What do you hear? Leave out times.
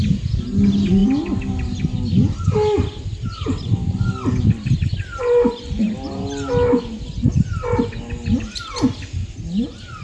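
Several bulls mooing and bellowing over one another.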